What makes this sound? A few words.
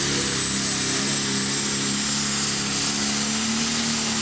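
tractor engine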